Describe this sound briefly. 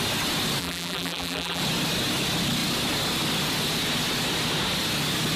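Motorcycle engine running hard as the bike circles the vertical wooden wall of a wall-of-death drum. The noise is very loud and steady throughout, overloading the recording.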